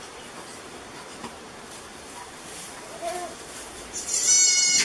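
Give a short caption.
Goats bleating: a nanny goat and her newborn twin kids.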